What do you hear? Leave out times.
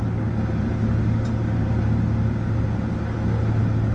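Steady low hum inside the cabin of a Boeing 777-300ER, with a few faint clicks now and then.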